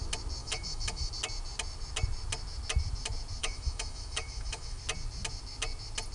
Sound effects > Vehicles
Ford 115 T350 - Warning button
115, 2003, 2003-model, 2025, A2WS, August, Ford, Ford-Transit, France, FR-AV2, Mono, Old, Single-mic-mono, SM57, T350, Tascam, Van, Vehicle